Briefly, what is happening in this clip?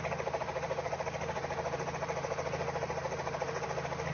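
Small two-bladed piston helicopter idling on the ground, its engine and main rotor running steadily.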